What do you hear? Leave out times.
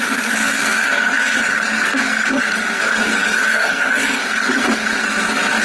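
Bench drill press running steadily with a high, constant whine, drilling small holes with a 2.5 mm bit through thin pallet-wood slats held in a jig.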